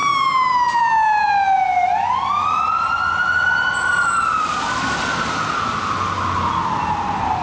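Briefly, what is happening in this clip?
Fire truck sirens wailing, two of them overlapping.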